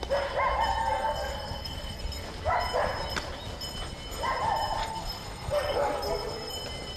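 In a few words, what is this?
dog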